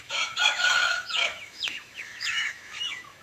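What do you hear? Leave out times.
Aseel chickens clucking in short repeated calls.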